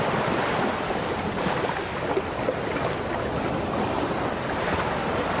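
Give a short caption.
Sea surf: waves breaking and washing up a beach.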